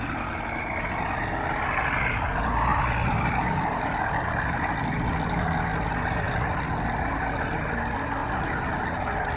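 Farm tractor engine running steadily under heavy load while towing an overloaded sugarcane trailer, heard with a continuous rushing noise.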